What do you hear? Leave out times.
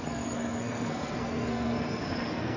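N700A Shinkansen bullet train rolling slowly past along the platform: a steady rumble of wheels on rail.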